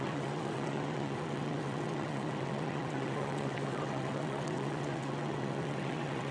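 Fire engine's diesel engine running steadily at a constant pitch, a loud unbroken drone with a low hum.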